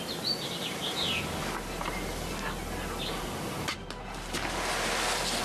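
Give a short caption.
Birds chirping.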